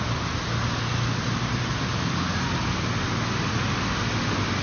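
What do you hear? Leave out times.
Steady road traffic noise with a low engine hum.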